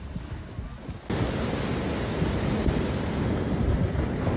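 Ocean surf washing on the shore, with wind buffeting the microphone; the noise jumps louder about a second in. A single short knock stands out near the middle.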